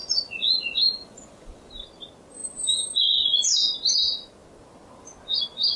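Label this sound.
songbird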